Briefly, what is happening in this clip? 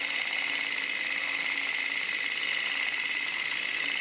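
Film projector running: a steady whir and hiss.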